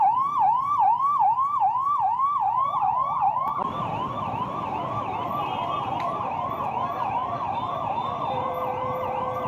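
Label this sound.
siren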